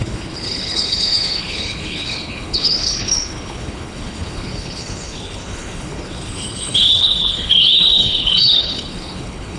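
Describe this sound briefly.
Songbirds singing and chirping in short high bursts over a faint steady hiss.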